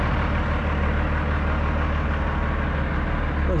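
Diesel semi-truck engine idling steadily, a constant low-pitched running sound.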